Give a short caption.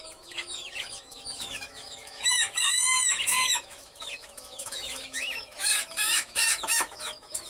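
Small caged parrots chirping and chattering continuously.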